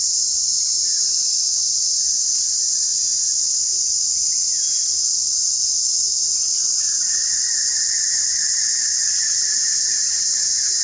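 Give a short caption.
Steady, loud high-pitched drone of a tropical insect chorus.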